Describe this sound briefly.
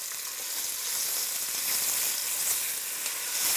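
Diced potatoes, onion and guanciale sizzling in hot oil and rendered pork fat in a stainless steel pot while being stirred with a wooden spoon, a steady frying hiss with a few light knocks of the spoon.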